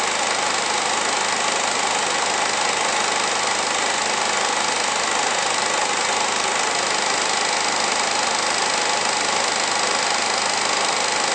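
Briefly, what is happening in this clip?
Film projector running: a steady motor whir with the hiss of the film going through, unchanging throughout.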